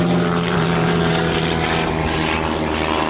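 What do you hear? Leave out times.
Two Pitts Special aerobatic biplanes' piston engines and propellers drone as they fly past together. The sound grows louder.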